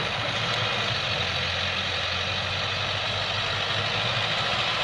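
Mahindra Arjun Novo 755 DI tractor's diesel engine running steadily under load while it pulls a rotavator through the soil.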